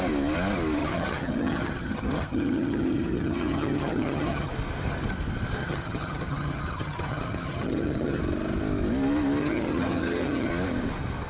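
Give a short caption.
Enduro motorcycle engine revving hard and easing off over and over, its pitch rising and falling in quick waves.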